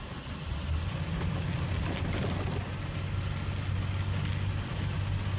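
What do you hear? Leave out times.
School bus engine running and road noise heard from inside the cab while driving, the engine note shifting up and down several times as the bus speeds up and slows.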